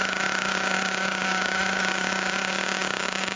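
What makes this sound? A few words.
nitro engine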